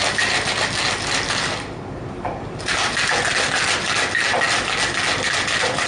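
Ice rattling hard inside a metal cocktail shaker as it is shaken vigorously, in a quick, even rhythm. The shaking pauses for about a second a little after one and a half seconds in, then starts again and stops near the end.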